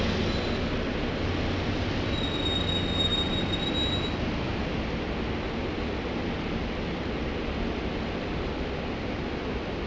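SEPTA Silverliner IV electric commuter cars rolling slowly past the platform with a steady rumble. A brief high squeal rings out about two seconds in and lasts about two seconds.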